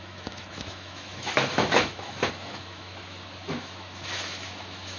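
A quick run of sharp clicks and knocks about one and a half to two and a half seconds in, over a low steady hum.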